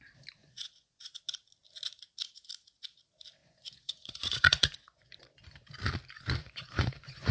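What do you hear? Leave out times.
Close-miked chewing of semi-melted ice, soft to medium crunches in quick runs.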